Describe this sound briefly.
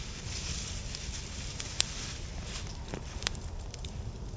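Wood campfire crackling, with a few sharp pops from the burning logs.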